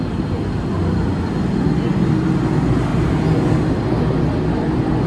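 Yui Rail monorail train pulling into an elevated station and drawing up along the platform, a steady low running rumble that swells slightly as it comes alongside.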